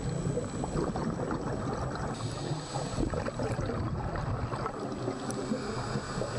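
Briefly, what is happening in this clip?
Underwater sound picked up by a camera in its housing: a steady low wash with uneven gurgling from a scuba diver's exhaled bubbles.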